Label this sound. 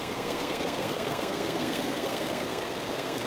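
stream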